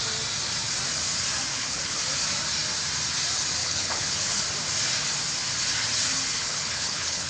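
Fire burning in a shop front after a gas cylinder explosion, heard as a steady, even hiss.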